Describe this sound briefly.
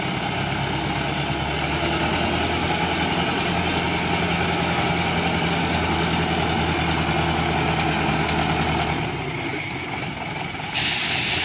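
A light diesel truck's engine running under load in deep mud.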